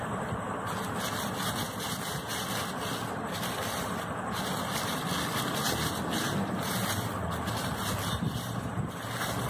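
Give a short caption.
A steady rushing background noise, with intermittent crinkling of a thin plastic sheet being handled and rolled over with a wooden rolling pin.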